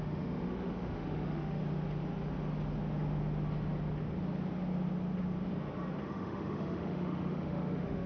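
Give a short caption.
Semi-truck diesel engine running at low speed, with a steady low drone, as it pulls an empty flatbed trailer.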